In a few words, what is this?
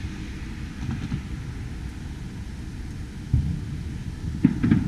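fireworks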